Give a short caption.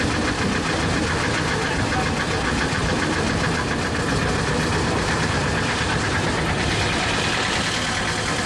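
Small vehicle engine running steadily close by, with a fast even pulsing beat.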